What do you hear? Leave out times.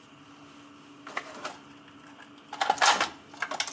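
Small clicks, taps and rattles of gloved hands handling wires, connectors and tools while wiring a replacement primary control on an oil burner.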